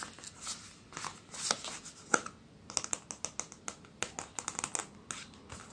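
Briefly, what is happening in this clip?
Glossy catalogue paper and a small stack of glossy cards handled by hand: crinkling and rustling with many irregular sharp crackles and taps.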